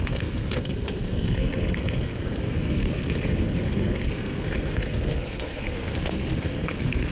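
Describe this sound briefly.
Riding noise from a camera on a mountain bike moving along a dirt track: a steady low rumble of wind on the microphone and tyres rolling, with many small scattered clicks and rattles.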